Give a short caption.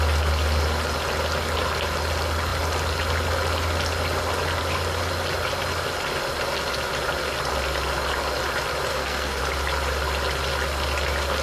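Duck karahi cooking in a covered iron karahi over a gas flame: a steady bubbling and sizzling hiss.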